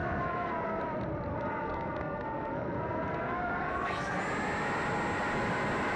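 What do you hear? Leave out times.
Electric motor and propeller of a Sky Surfer RC glider whining, the pitch rising and falling slowly several times, over steady wind rush on the onboard microphone.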